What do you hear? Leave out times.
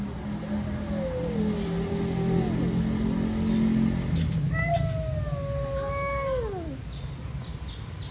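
Two cats in a territorial standoff, growling and caterwauling at each other.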